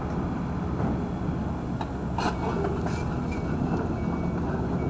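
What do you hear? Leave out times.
Case 210 long-reach excavator's diesel engine running steadily while the boom and bucket are worked, with a few short knocks now and then.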